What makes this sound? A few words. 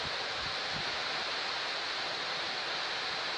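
rain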